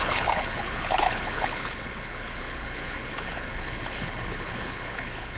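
Peacock bass thrashing in a landing net at the water's surface beside an aluminium boat: a few short splashes in the first two seconds, then only a faint steady background.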